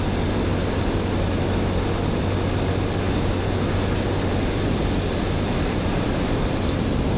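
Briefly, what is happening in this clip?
TVS Apache RTR 200 4V's single-cylinder engine running at a steady highway cruise, mixed with heavy wind rush on the helmet-mounted microphone. The sound stays even throughout, with no revving or gear changes.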